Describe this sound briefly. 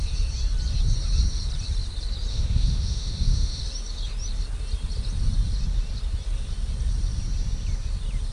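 Outdoor grassland ambience: many small chirps of birds and insects in a high band that swells and fades in waves, over a steady low rumble.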